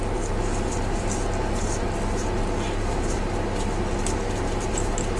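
Light clicks and scrapes of metal as the bolt on a handheld brake pipe flaring tool is undone by hand to release the flared pipe, over a steady low hum.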